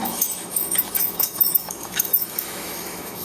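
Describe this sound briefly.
Two Boxer dogs, a puppy and an adult, play-fighting: scattered short dog vocalisations and scuffling.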